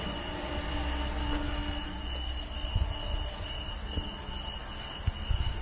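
Night crickets keep up a steady, unbroken high-pitched chirring. Under it runs a low rumble, with a few soft thumps from a handheld camera being carried while walking.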